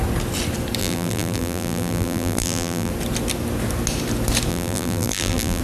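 Needle-nose pliers gripping and pulling motor wire terminals off a grinder pump's start switch: a few scattered sharp clicks, the loudest nearly two and a half seconds in.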